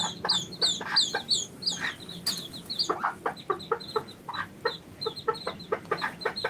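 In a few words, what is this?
chickens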